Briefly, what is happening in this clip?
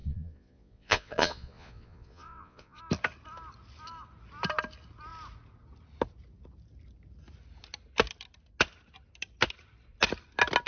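Firewood being split by hand into kindling on a round wooden chopping block: a long series of sharp, loud chops and cracks of splitting wood, irregularly spaced.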